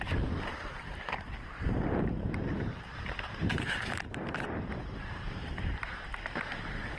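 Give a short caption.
Wind buffeting the microphone of a body-mounted camera and inline skate wheels rolling on a concrete skatepark bowl, as a rumble that swells and fades with each carve.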